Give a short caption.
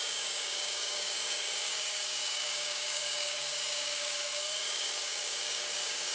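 A 2x72 belt grinder, driven by a three-phase motor on a VFD, grinds a metal rod against its abrasive belt: a loud, steady hiss over a whining motor and belt.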